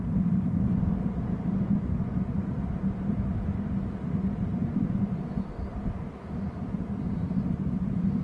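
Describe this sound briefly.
Steady low rumble.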